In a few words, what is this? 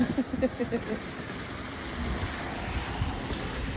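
outdoor ambience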